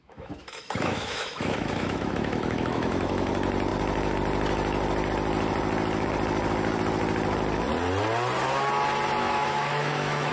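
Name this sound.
hedge trimmer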